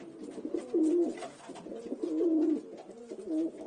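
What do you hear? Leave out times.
Pigeons cooing.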